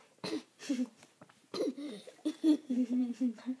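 Girls laughing and coughing while gulping water, with several short coughs and bursts of giggling.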